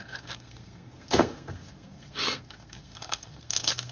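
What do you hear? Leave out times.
Trading-card foil pack wrappers and a cardboard box being handled and torn open.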